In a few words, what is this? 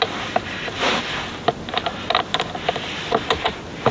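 battery clamp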